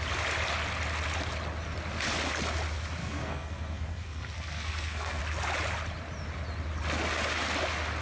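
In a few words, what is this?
sea waves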